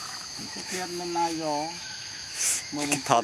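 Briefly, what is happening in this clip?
Insects drone steadily and high-pitched in the background.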